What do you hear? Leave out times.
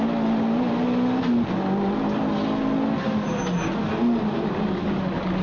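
Toyota Starlet Glanza (EP91) 1.3-litre four-cylinder engine under hard driving, heard from inside the cabin. The revs climb and fall again and again with gear changes and lifts.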